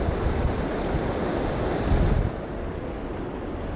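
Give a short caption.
Steady rushing of a river current, a continuous wash of water.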